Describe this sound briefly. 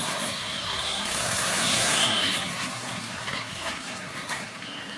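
Mahindra 585 tractor's diesel engine working under load as its front dozer blade pushes soil.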